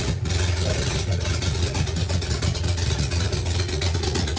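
Rebuilt Volvo B20 four-cylinder engine with twin SU HS6 carburettors running steadily and roughly at one of its first starts, on a very rich mixture.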